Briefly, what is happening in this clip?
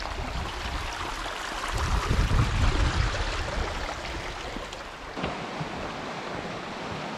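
Mountain creek running over rocks, a steady rushing hiss.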